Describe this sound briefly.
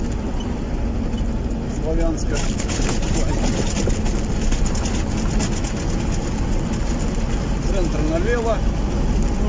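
Steady engine and tyre noise inside the cabin of a car driving on a highway.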